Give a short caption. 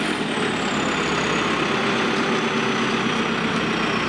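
Diesel engine of a JCB 3CX backhoe loader running steadily as the machine drives, with a high thin whine that slides slowly down in pitch.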